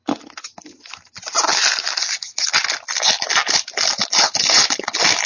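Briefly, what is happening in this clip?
A 2011 SP Authentic football card pack's foil wrapper being torn open and crinkled by hand.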